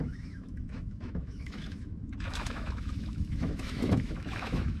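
Low wind rumble and water lapping around a small fishing boat, with a few light knocks and handling noises aboard, the loudest about four seconds in.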